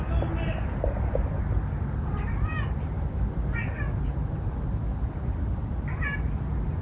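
A cat meowing four times, short faint calls a second or two apart, over a steady low rumble.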